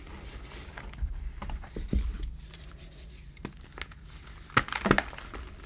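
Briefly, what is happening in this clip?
Hands crushing and crumbling reformed gym chalk blocks, soft powdery black and crunchier gray, over loose chalk dust.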